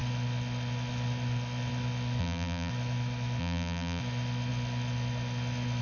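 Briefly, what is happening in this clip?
1955 Johnson CD-12 5.5 hp two-cylinder two-stroke outboard motor running under way at a steady, unchanging speed, very smooth, with water rushing in the wake behind it.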